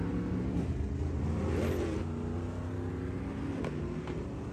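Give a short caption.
Dirt late model race cars' V8 engines running laps on a dirt oval, revving up and down as they pass.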